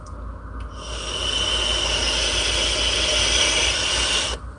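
A long draw on a handheld vape: a steady hiss of air pulled through the device, starting about a second in and stopping abruptly near the end.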